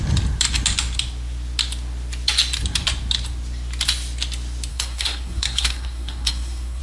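Typing on a computer keyboard: scattered key clicks in irregular bunches, over a faint steady low hum.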